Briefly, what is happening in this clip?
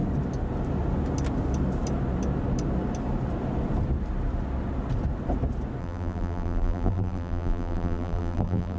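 A car cruising on a motorway, with steady engine hum and tyre and road noise.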